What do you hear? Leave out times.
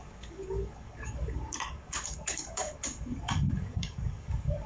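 Sharp, irregular plastic clicks and light rattles as small parts and wires of a Stihl MS250 chainsaw are handled and fitted near the carburettor, with a few dull knocks in between.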